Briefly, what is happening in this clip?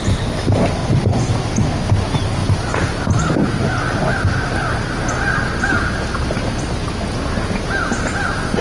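A horse moving about and feeding.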